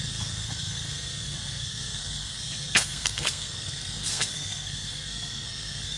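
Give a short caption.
Outdoor ambience: a steady high insect drone over a constant low rumble.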